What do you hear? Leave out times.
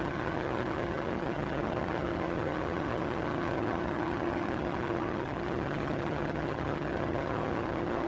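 Rotax 503 two-stroke twin engine of an ultralight trike running at a steady cruise setting in flight, one unchanging drone, with wind rumble across the microphone.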